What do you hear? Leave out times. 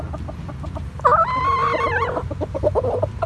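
Backyard hens clucking as they feed.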